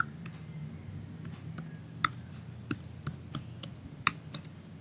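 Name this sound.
computer keyboard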